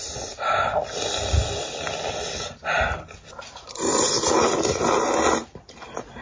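Person eating spicy ramen noodles: noisy slurps and breaths in long rushes, the loudest about four seconds in.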